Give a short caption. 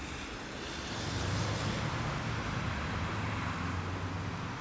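City trams passing on ballasted track.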